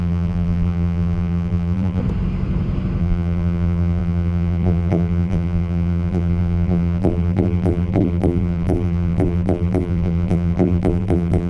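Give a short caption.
Hammer tapping a punch against the steel head of a backhoe hydraulic cylinder, driving it past its snap ring. A few scattered blows come first.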